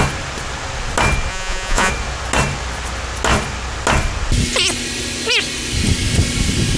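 Plastic mallet striking the cylinder head of a Kawasaki KZ1000 four-cylinder engine, six separate blows about a second apart, to break the head free where the gasket has it stuck to the cylinder. Two short squeaks follow, then a quick run of light taps near the end.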